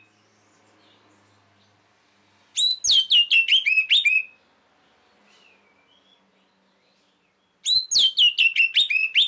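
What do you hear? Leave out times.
Orange-headed thrush singing.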